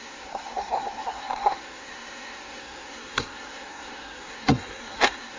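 A short, rapid pulsing burble lasting about a second, followed by three sharp knocks, the second one the loudest and deepest.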